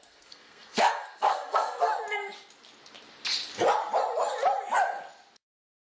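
A dog barking repeatedly in two runs of short barks, with a pause of about a second between them.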